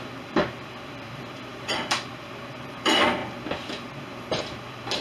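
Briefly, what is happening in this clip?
Dishes and utensils being handled while loading or unloading a dishwasher: about a dozen irregular light clinks and knocks.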